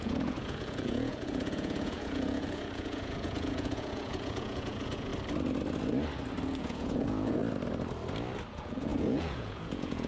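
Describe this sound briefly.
Dirt bike engine revving up and down off-road, its pitch rising and falling repeatedly with the throttle.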